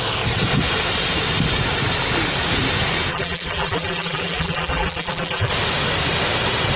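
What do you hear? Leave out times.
Steady low rumble of a motorised river ferry under way, mixed with wind buffeting the microphone, and a few soft low thumps.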